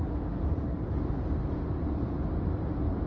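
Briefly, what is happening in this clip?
Steady road and engine rumble inside a moving car's cabin.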